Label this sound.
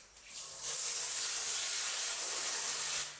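water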